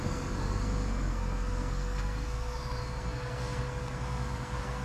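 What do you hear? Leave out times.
Road traffic, cars passing through a residential roundabout.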